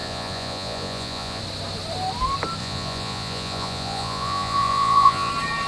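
Bull elk bugling, the rut call: a short rising whistle about halfway through, then a long high whistled note held for over a second near the end.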